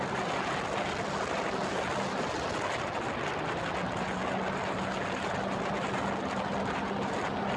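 Jet ski running at a steady speed: a constant engine hum under a dense rush of wind and water noise.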